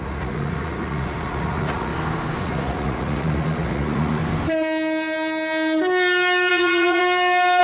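Class 317 electric multiple unit running in along the platform, its rumble growing louder, then sounding a two-tone horn about four and a half seconds in: a lower note, then a higher note held for about two seconds.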